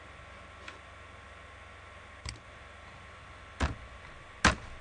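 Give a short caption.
A few sharp computer mouse clicks, single and spaced out.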